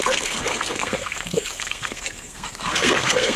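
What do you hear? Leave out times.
Water splashing and trickling around a bamboo raft as it is poled along a river, swelling and fading in uneven surges.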